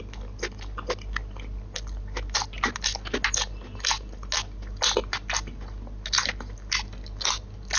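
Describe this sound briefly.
Close-up eating sounds of a person chewing pav bhaji with raw onion.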